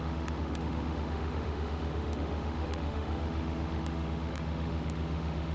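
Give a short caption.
Single-engine piston light aircraft's engine and propeller droning steadily at climb power, heard from inside the cockpit.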